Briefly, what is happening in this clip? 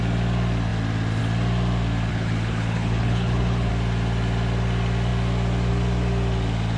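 John Deere 755 compact tractor's three-cylinder diesel engine running steadily at raised throttle while its front loader handles a heavy log, the note dipping briefly a few times under load.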